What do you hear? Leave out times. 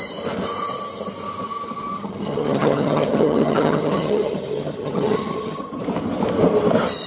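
Öresundståg electric multiple unit running slowly through the curved station track, its wheels squealing in high, wavering tones that come and go over the rumble of the wheels on the rails, with a few clacks over rail joints.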